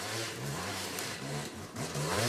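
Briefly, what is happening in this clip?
Yamaha YZ250 two-stroke dirt bike engine revving up and down as the rider blips and works the throttle on a steep climb.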